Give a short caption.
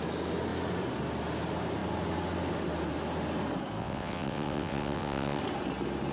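Off-road 4x4 engine running hard, revving up and down repeatedly over a steady low drone.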